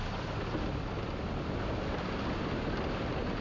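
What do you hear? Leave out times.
Toyota Prado four-wheel drive driving along a wet dirt bush track: a steady, loud engine and tyre rumble mixed with heavy wind buffeting on a camera microphone mounted outside over the bonnet.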